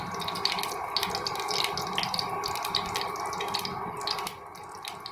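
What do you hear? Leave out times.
Cumin seeds sizzling and crackling in hot mustard oil as a tempering, a steady hiss dotted with many small pops, over a steady hum from the induction cooktop.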